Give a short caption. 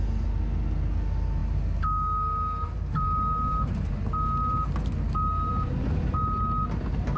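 Excavator's diesel engine running steadily, with scattered clanks from the machine as it works.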